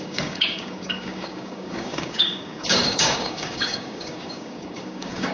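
Java sparrow giving scattered short chirps and sharp clicking notes, with a louder cluster of clicks about two and a half seconds in, over a faint low hum.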